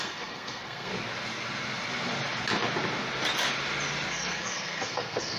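A few sharp clicks and knocks as small parts of an orange juicer are handled and worked loose to take off its end covers. From about four seconds in, a bird chirps repeatedly in quick falling notes.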